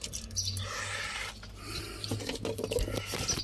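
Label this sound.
keys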